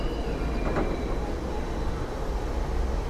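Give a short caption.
Monorail car running with a steady low rumble as it pulls into the station.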